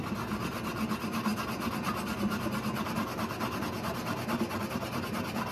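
A small hand-held steel wire brush scrubbed rapidly back and forth over a fresh MIG weld on thin galvanized steel plate: a steady rasping of several strokes a second, cleaning the weld to bring out the bead.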